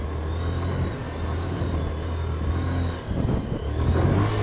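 Hero Honda Karizma ZMR's 223 cc single-cylinder engine pulling under load in second gear up a steep dirt climb. About three seconds in the note dips briefly, then comes back stronger with rough crackling noise over it.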